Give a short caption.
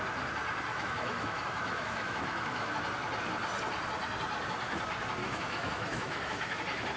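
A model train, a steam locomotive with a rake of coaches, running round a model railway layout, its wheels rattling on the track, over steady hall noise.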